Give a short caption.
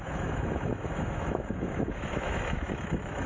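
Open safari jeep driving on a dirt track: engine running and tyres rolling over gravel in a steady rumble.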